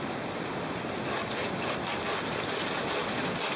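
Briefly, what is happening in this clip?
Dry banana leaves and stalk rustling and crackling as they are pulled and broken by hand at the trunk: a run of short crackles.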